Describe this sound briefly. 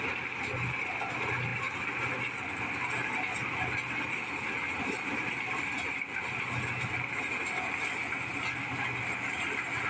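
Mobile corn sheller running steadily under load, its engine and threshing drum shelling unhusked corn ears, with the kernels streaming out of the chutes.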